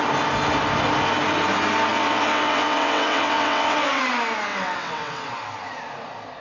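High-speed countertop blender running at full speed through a thick chocolate batter, then switched off about three and a half seconds in, its motor whine falling in pitch and fading as it spins down.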